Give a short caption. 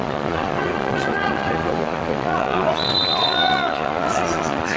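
Players' voices shouting on a soccer pitch, unintelligible over a steady background noise.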